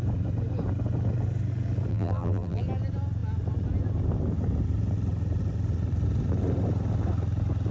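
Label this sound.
motorcycle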